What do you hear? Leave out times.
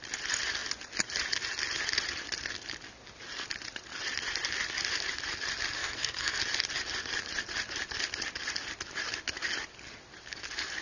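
Plastic fidget spinner spinning in the hand, a faint, steady rattling whir that drops out briefly a few times.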